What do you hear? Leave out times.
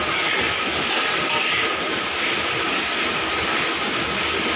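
Metal spatula scraping and turning sliced okra and egg in a wok, in short irregular strokes over a steady frying hiss.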